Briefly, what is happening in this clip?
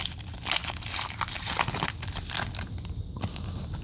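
Foil wrapper of a trading-card pack being torn open and crinkled by hand.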